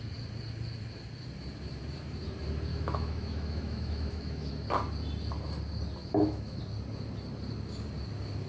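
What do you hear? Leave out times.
Steady high-pitched insect trill throughout. Over it come small clicks and a few sharp knocks of a knife and lemon being handled on a wooden table.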